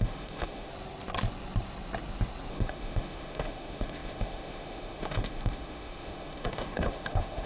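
Scattered, irregular sharp clicks from working a computer, about one or two a second.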